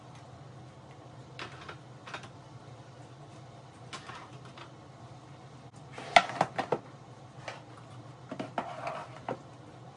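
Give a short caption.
Household items being set down and slid into place on a kitchen cabinet shelf: irregular knocks and clinks of plastic organiser boxes, glass jars and a tin, a few of them sharper, over a steady low hum.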